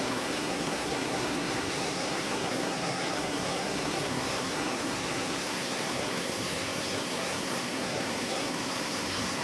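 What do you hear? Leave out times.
MFS-500 high-speed plastic pulverizer (powder mill) running: a steady, loud rushing machine noise with a low hum underneath, unchanging throughout.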